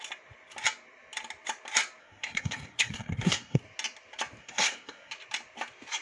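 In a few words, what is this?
screws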